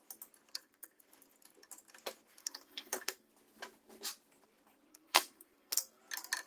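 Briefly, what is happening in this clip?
A small metal screw and a hand screwdriver clicking and scraping against the motor's mounting bracket as the screw is fitted and started by hand. Irregular light clicks and ticks.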